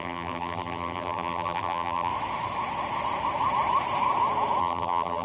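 Tank wagons being shunted: a steady, wavering metallic squeal from wheels on the rails, growing louder about three and a half seconds in.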